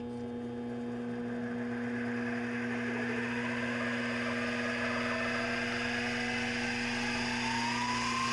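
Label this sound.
lathe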